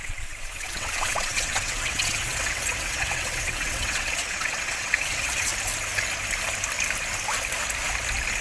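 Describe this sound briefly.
Water trickling and splashing from a bamboo spout.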